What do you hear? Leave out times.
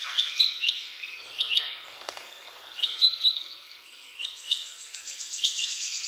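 Birdsong.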